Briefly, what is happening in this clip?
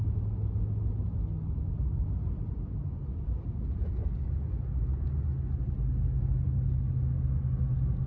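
Road and engine noise from inside a car's cabin driving on a highway: an even rumble with a low hum that steps up and down in pitch a few times.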